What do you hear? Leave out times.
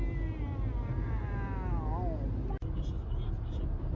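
Two long, drawn-out meow-like calls, each sliding down in pitch, over steady road noise inside a moving car.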